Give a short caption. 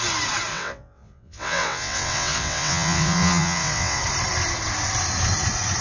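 1967 Dodge Charger's 383 big-block V8 cranked on the starter in several short bursts.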